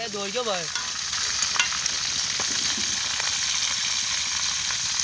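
Tandoori-marinated whole chicken sizzling steadily as it fries in hot oil in a metal wok, stirred and turned with a metal ladle and spatula. There is one sharp clink of metal about two seconds in.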